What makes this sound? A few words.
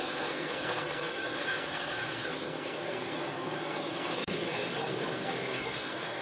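power tool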